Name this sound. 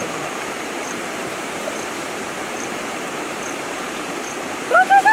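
animal call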